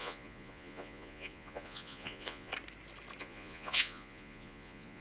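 Close-miked eating: chewing with small wet clicks and lip sounds as rumali roti and chicken curry are eaten, with a louder crunchy bite about three and a half seconds in.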